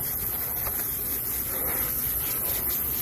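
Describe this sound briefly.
Washing a sanded fiberglass boat hull.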